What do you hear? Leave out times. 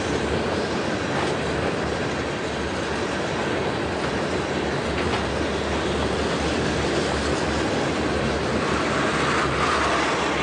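A freight train of tank cars rolling past, a steady rumble of steel wheels on the rails.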